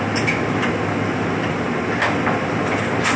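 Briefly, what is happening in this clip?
Steady machine hum and hiss, with about seven light clicks scattered through it.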